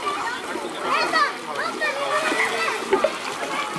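Many children's voices calling and chattering over water splashing in a shallow wading pool.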